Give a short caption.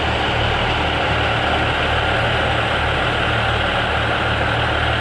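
KiHa 85 series diesel multiple unit's Cummins diesel engines idling, a steady low rumble with a fine even pulsing.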